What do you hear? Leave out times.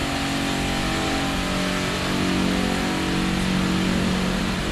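Urban street traffic: motor vehicle engines running steadily, with a constant low, pitched hum.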